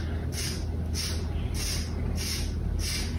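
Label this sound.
paintbrush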